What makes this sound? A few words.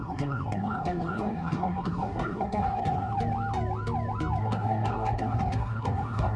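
siren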